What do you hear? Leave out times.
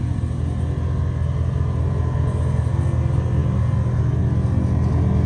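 Chevy Silverado pickup's engine idling steadily.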